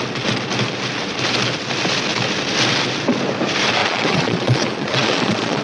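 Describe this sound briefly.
Glossy gift-wrapping paper on wrapped presents rustling and crinkling as hands handle and shift the boxes, a dense crackle.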